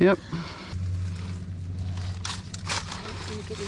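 Steady low rumble of moving creek water heard through a camera held under the water, starting about half a second in, with a couple of sharp knocks near three seconds.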